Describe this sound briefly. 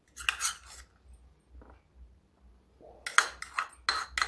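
A metal spoon clinking and scraping against plastic bowls while scooping pomegranate seeds, in three short clusters of clicks.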